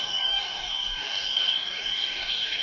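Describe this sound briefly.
Rainforest insect chorus.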